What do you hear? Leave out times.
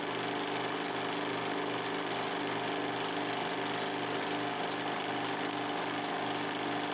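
16mm film projector running: a steady, rapid mechanical clatter of the film advancing through the gate over the hum of its motor.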